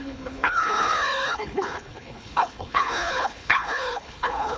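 French bulldog whining in high-pitched cries that fall in pitch: one longer cry about a second in, then a run of shorter ones near the end.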